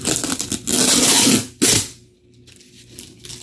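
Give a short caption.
Clear packing tape being torn and peeled off a cardboard shipping box, with scattered clicks and rustling of the cardboard flaps as the box is opened.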